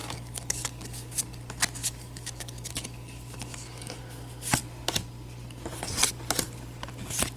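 Trading cards being flipped through by hand: scattered soft clicks and snaps of card stock sliding off one another, with a brief crinkle of the foil pack wrapper near the start. A steady low hum runs underneath.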